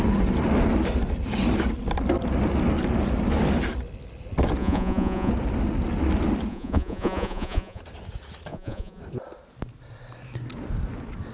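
Mountain bike ride heard through a handlebar-mounted camera's microphone: wind rumble and tyre and trail noise with scattered rattles. It goes quieter about seven and a half seconds in.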